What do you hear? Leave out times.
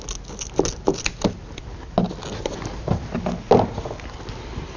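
Hands working short strips of adhesive hook-fastener tape onto a rubber truck-bed liner: scattered taps, rustles and light peeling sounds.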